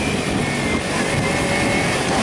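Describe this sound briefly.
Kawasaki Ninja 250's parallel-twin engine under way, its pitch rising and falling as the rider accelerates, shifts gears and rolls off through the bends, over a steady rush of wind on the microphone.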